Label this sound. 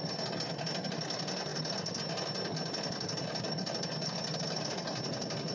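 roller coaster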